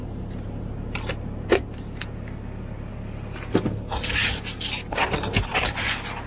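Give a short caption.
Steady low hum of the semi truck's idling engine. Over it come a few light clicks and a sharper knock.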